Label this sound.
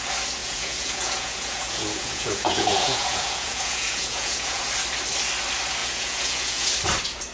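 water tap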